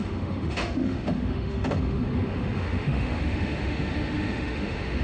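Mitsubishi lift hoist machine running during a test run: a steady low rumble, two sharp clicks about a half and one and a half seconds in, then a steady high whine from about two and a half seconds in. The lift is running smoothly after work on its rotary encoder.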